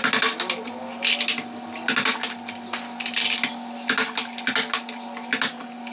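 Plastic manual vegetable dicer pressed down again and again, its hinged lid clacking as sweet potato slices are forced through the blade grid: sharp clacks in short clusters about every half second to second. A steady hum runs underneath.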